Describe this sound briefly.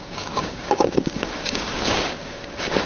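Feeder-fishing tackle and groundbait handled by hand.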